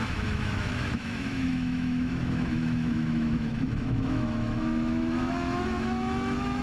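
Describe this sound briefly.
1965 Cobra's Ford V8 at racing speed, heard from the open cockpit. The engine note climbs in pitch and drops back again and again as the car accelerates, shifts and lifts through the corners, over a steady rush of wind and road noise.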